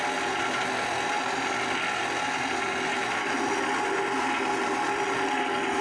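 KitchenAid Classic stand mixer running with its wire whisk, a steady motor hum, as flour is added gradually to whipped egg-and-sugar batter.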